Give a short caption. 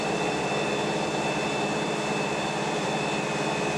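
Wright StreetLite single-deck bus under way, heard inside the passenger saloon: steady engine, drivetrain and road noise with a constant high whine.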